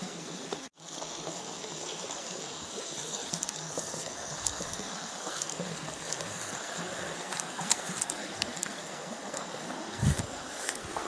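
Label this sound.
river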